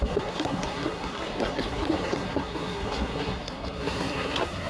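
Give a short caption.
Wind buffeting the microphone over the wash of the sea, with intermittent rustles and clicks as gloved hands handle a plastic-fronted case of squid jigs.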